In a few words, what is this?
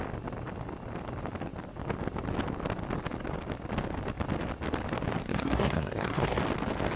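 motorcycle wind noise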